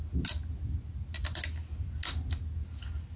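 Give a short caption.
Plastic LEGO bricks clicking as they are pressed and snapped together. A handful of sharp separate clicks.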